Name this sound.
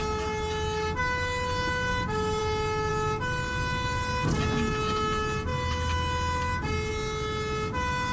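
fire engine siren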